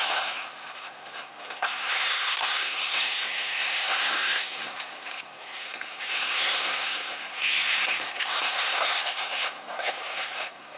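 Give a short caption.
Large sheets of paper being folded by hand: swishing and rustling as a sheet is lifted and laid over, and palms rubbing along the fold to crease it, in bouts separated by short pauses.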